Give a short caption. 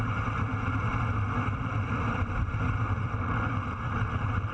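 Steady rush of wind and road noise on a bicycle-mounted action camera moving at speed, with a heavy low rumble.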